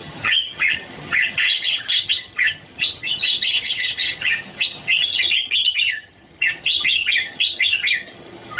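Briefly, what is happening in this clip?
Red-whiskered bulbul singing: short whistled phrases, one after another, with a couple of brief pauses.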